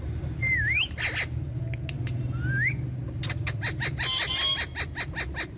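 Ringneck (rose-ringed) parakeets calling. Two short rising whistles come about one and three seconds in, then a burst of harsh, rapid chattering around four seconds in.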